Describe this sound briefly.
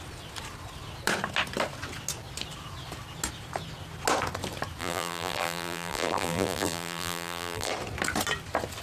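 Home-forged knife made from a chainsaw, chopping into a dry wooden stick on a wooden block.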